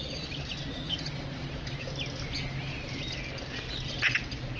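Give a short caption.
Woodland ambience with small birds calling faintly and high.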